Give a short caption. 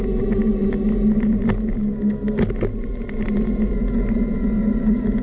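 Small motor running steadily while the camera rides along.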